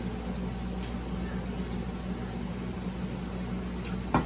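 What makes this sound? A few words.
hum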